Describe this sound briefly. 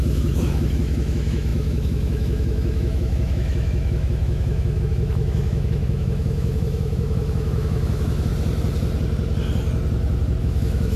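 Steady low rumble of a pickup truck engine idling, with a few sharp clicks and knocks late on.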